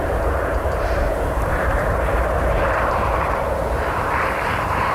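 Jet engines of a twin-engine airliner landing, heard from behind as it flies away toward the runway. Strong gusty wind rumbles on the microphone underneath.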